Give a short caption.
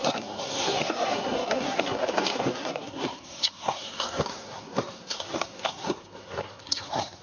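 Freezer frost being scraped up by gloved hands and crunched between the teeth, close to the microphone: a dense run of crisp crunches and crackles.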